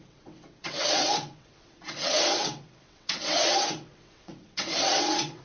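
Easysharp Multi hand-held knife sharpener scraping along a machete's edge in four separate strokes, about one every second and a half. These are very light strokes, the finishing pass that refines the edge.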